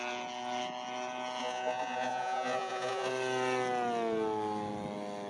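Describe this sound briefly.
Engine and propeller of a large-scale radio-controlled Cessna 182 model in flight: a steady engine note that grows louder as it comes close.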